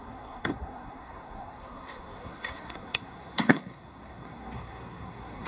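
A metal cooking pot and its lid handled and set over a small burner, giving a few light ticks and knocks. One knock comes about half a second in and the loudest pair of clanks near four seconds.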